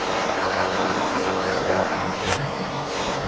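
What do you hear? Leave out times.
Small woodland brook running steadily over stones, a continuous rush of water.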